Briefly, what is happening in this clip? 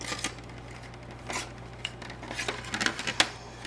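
Empty quahog shell halves clicking and scraping against each other and a metal sheet pan as they are set out in rows, in a string of irregular light clicks.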